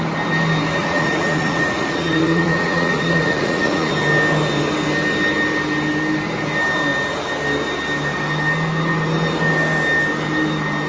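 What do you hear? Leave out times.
Sanitaire vacuum cleaner running continuously while vacuuming carpet: a steady rush of air with a constant high whine, and a low motor hum that swells and eases as it is worked across the floor.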